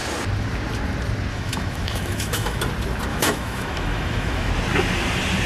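Steady low rumble of street traffic, with a few light clicks and one sharp click about three seconds in.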